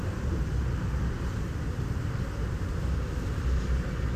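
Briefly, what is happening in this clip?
Steady low rumble of night-time city ambience with vehicle engine noise and no distinct events.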